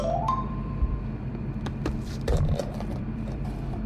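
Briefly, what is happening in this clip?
Misono chef's knife cutting through a yellow bell pepper on a plastic cutting board: a few crisp cuts and knocks of the blade on the board over a steady kitchen hum.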